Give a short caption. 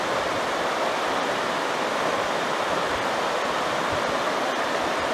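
A shallow mountain stream running over a small rocky cascade: a steady, even rush of water.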